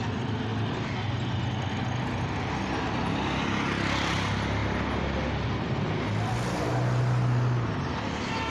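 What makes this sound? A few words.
traffic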